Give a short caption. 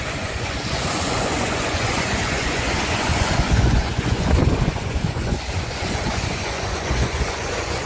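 Small sea waves breaking and washing up over a sandy beach in a steady, swelling wash.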